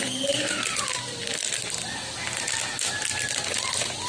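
A plastic-foil Milo powder sachet crinkling in the hands as it is torn open, an irregular run of short crackles.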